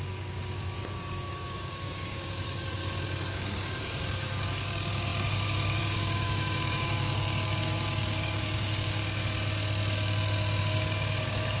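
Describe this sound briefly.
Kia Sportage engine idling steadily, loud from the open engine bay.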